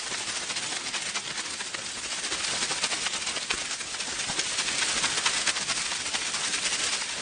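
Steady crackling hiss: dense small clicks over a high hiss, a little louder in the middle.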